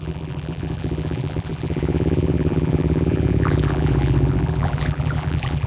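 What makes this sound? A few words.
engine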